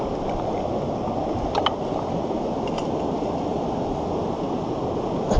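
Shallow stream running over stones: a steady rush of water, with a couple of faint short clicks about one and a half seconds in and near the end.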